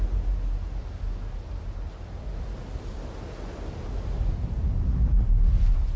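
Sea surf breaking and washing on a beach with wind, under a deep low rumble that eases mid-way and then swells to its loudest near the end.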